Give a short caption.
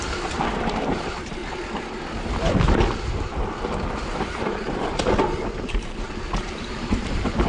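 Mountain bike riding down a dirt trail: wind rushing over the camera microphone in gusts, with tyres crunching on the ground and the bike clattering over bumps in many short knocks.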